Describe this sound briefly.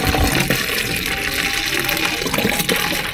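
Bottled water pouring from a small plastic bottle into a larger plastic bottle, a steady stream as it fills.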